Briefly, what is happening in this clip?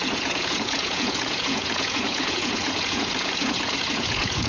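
Small 4-inch Rider hot air pumping engine running, its pistons and linkage clattering in a fast, steady rhythm, with water splashing from its outlet pipe into a bucket.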